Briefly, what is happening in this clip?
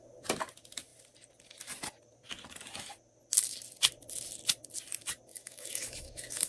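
Clear glitter slime being squeezed out of plastic cups and stretched and pressed by hand: irregular bursts of sticky popping and squelching.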